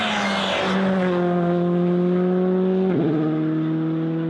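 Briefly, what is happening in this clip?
Rally cars at full throttle on a stage, each engine note climbing and dropping sharply at every gear change as the car passes close by.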